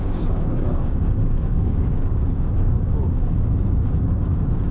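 Steady low rumble of a car driving along an open road, engine and tyre noise heard from inside the cabin.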